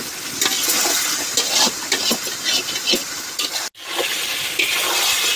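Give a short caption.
Metal spatula stirring chicken curry in a metal pan over a wood fire, scraping and clicking against the pan at irregular intervals over a faint sizzle.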